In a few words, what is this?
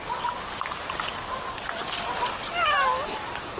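cat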